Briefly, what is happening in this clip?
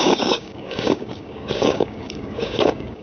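Close-miked mukbang eating of a thick-noodle soup: slurping noodles and chewing, with crunchy bites, in irregular bursts.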